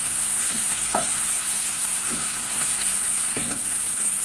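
Green beans in tomato masala sizzling steadily in oil in a non-stick pan, stirred with a wooden spatula that scrapes through them a few times, about a second apart.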